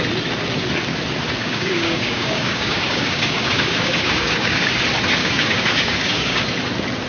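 Steady rain falling on wet pavement and street.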